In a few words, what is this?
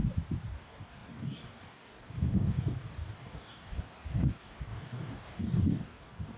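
wind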